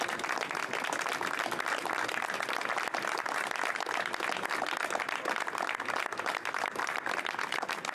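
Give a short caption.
Audience applauding, many hands clapping at once.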